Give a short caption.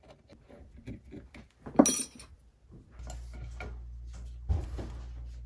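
Light clicks and clinks of AK pistol parts and polymer handguards being handled on a workbench.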